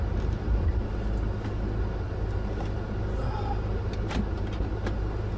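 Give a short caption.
Vehicle engine running, heard from inside the cab.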